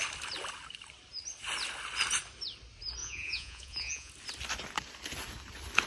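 A wet cast net lifted out of pond water, splashing and dripping, while a bird repeats a short falling whistle several times. Footsteps on dry ground near the end.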